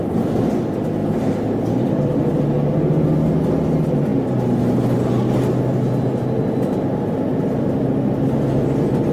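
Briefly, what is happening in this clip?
City feeder bus engine running on the move, with a steady low drone over road rumble.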